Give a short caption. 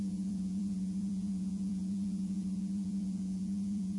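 Steady, loud machine hum with a low drone, typical of a paint booth's ventilation fans running.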